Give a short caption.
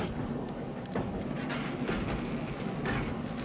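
Ikoma Cable funicular car running on its track.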